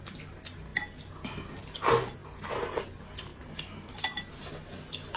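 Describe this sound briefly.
A spoon clinking and scraping against a bowl in short, scattered taps.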